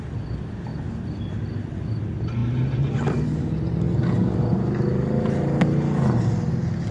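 Truck engine revving. The engine note climbs about two seconds in, stays up, and drops back near the end.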